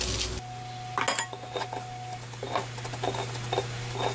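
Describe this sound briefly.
Hands pressing squid rings into a bowl of breadcrumbs, with soft rustling and scattered light clinks and taps as the rings and fingers touch the ceramic bowl and a stainless steel plate.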